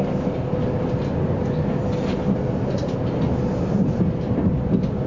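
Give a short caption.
Kintetsu commuter train heard from inside the carriage while running: a steady rumble with a constant hum, and scattered clicks as the wheels pass over rail joints.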